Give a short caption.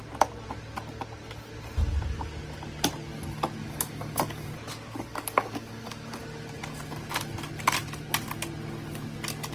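Small clicks and light knocks of plastic parts and wires being handled.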